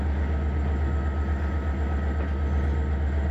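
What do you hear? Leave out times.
Passenger train carriages rolling slowly past on the adjacent track, close by. A steady low drone runs under it, with a couple of brief wheel knocks.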